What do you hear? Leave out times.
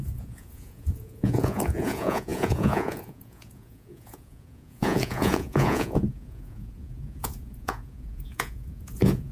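Crumbly green material being crushed by hand.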